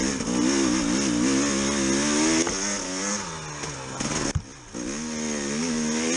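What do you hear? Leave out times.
Dirt bike engine running under load.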